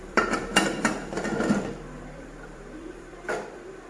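Pressure cooker lid being put on and closed: a few sharp metal clanks and a short rattle in the first two seconds, then one more knock about three and a half seconds in.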